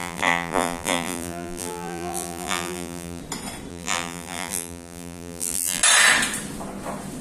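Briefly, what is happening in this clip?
Kitchen utensils clinking and knocking against a bowl and the countertop as pancake batter is mixed by hand: irregular clicks and clatters.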